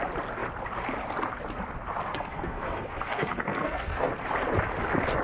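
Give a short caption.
Seawater moving and wind blowing on the microphone out in the surf, a rough, steady noise.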